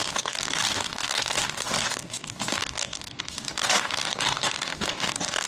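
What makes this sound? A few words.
plastic wrapper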